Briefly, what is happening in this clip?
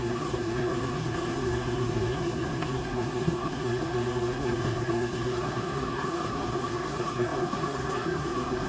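Electric potter's wheel motor running at a steady speed, a constant hum.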